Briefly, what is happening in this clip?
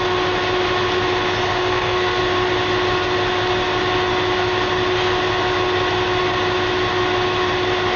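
A running machine making a steady, unchanging hum with a constant tone over an even hiss.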